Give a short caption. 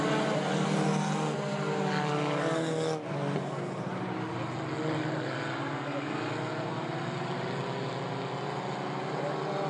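A pack of compact stock race cars running at speed on a short oval, several engines at once, their pitch rising and falling as they accelerate out of the turns and pass.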